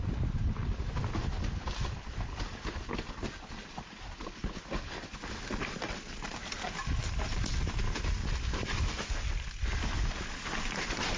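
Mountain bike descending a rough dirt trail at speed: wind buffeting the microphone with a heavy rumble, tyres rolling over dirt and roots, and frequent clicks and rattles from the bike over bumps, louder from about halfway through.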